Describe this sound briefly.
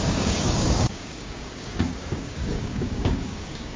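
GWR 0-6-0 pannier tank steam locomotive 6430 running, with steam hissing, growing louder as it comes close. After a sudden cut to a quieter scene.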